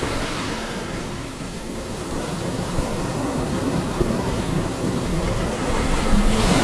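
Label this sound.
wind and waves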